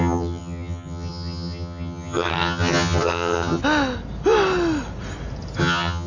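A man gasping and groaning in pain and exhaustion, a run of four or five short breathy cries that fall in pitch, starting about two seconds in. Birds chirp faintly before and between them.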